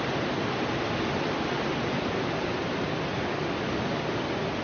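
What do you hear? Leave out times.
Waterfall rushing: the steady, unbroken noise of falling water.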